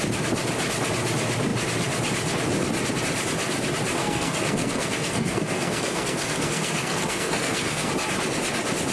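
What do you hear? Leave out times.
A small locomotive-hauled train running steadily, heard from aboard its open passenger carriage: a constant rumble and rattle of wheels on the rails.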